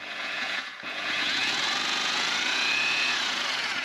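Einhell TC-RH 800 4F 850 W rotary hammer drill switched on with a click and running free with no bit load, its motor whine rising in pitch and easing back down near the end. It is running below full speed, its speed dial turned down.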